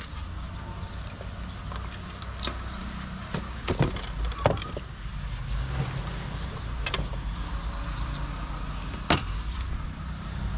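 Sharp knocks and bumps of gear being moved about in the back of a car, over a steady low rumble.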